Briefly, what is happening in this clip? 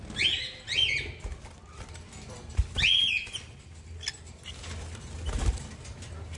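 Caged small parrots giving shrill, harsh calls that sweep down in pitch.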